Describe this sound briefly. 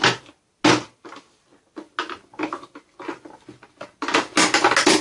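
Irregular clicks, knocks and clatter of plastic parts being handled and taken apart on a Dyson DC41 vacuum cleaner, with a few bunches of quicker clicking.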